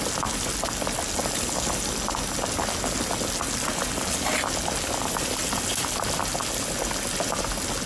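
Pot of lamb and water at a rolling boil, bubbling with frequent small pops.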